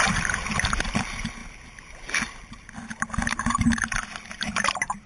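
Lake water splashing and sloshing against a GoPro's waterproof housing at the surface, with scattered sharp ticks and pops of droplets. Loudest at the start, then lighter splashes.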